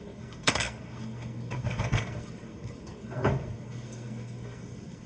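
Cookware and utensils clinking: a sharp clack about half a second in, softer knocks, then another clatter past the middle, over a low steady hum.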